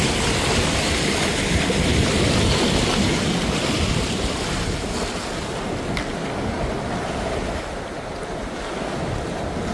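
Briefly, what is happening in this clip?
Sea waves washing in, with wind rumbling on the microphone.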